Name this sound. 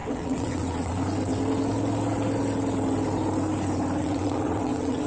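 car engine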